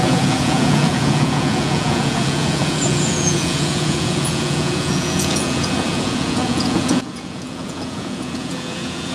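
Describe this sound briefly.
Volvo tracked excavator's diesel engine running steadily with a faint hydraulic whine.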